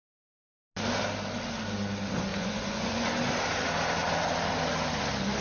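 Motor vehicle engine running steadily, with a low hum that wavers slightly in pitch. It comes in abruptly about a second in, after a second of dead silence.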